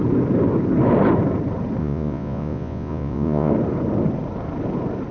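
Rushing, rumbling noise of an X-15 rocket plane sliding to a stop on its skids across a dry lakebed, with wind buffeting the microphone. The noise swells about a second in and again around three and a half seconds.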